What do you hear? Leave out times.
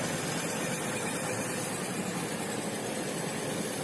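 Fully automatic aluminium foil and kraft paper lamination machine running: a steady, even mechanical drone from its motor, belt drive and turning rollers.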